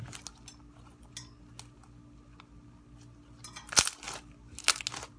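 Jelly cube slime being squeezed and pressed by hand on a tabletop, giving a few sharp squishing crackles, the loudest about four seconds in and near the end, over a steady faint hum.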